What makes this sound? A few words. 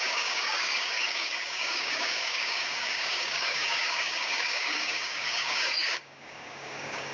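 rain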